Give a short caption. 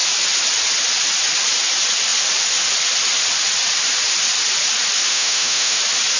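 Violet (purple) noise: a steady, unchanging hiss weighted heavily toward the very high end, with almost no bass.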